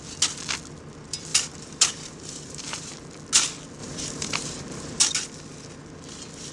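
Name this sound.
shovel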